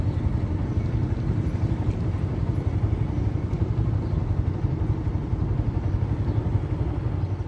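Street traffic of motorbikes: a steady engine hum that fades near the end.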